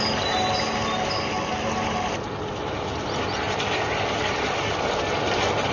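Thick chili-tomato sambal bubbling and sizzling in a pan as it is stirred with a silicone spatula: a dense crackle of many small popping bubbles.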